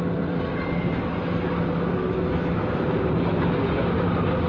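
LRT Line 1 light-rail car running, heard from inside: a steady rumble of wheels on the rails with a constant motor hum.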